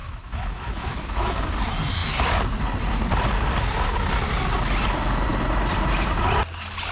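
Electric RC car driving over concrete, a loud rough rumble of motor, drivetrain and tyres. There is a sharp knock right at the start, and the noise drops suddenly near the end.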